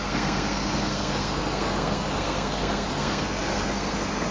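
Steady hiss of a high-pressure spray lance jetting onto a brick wall to clean off graffiti, over a faint steady low hum.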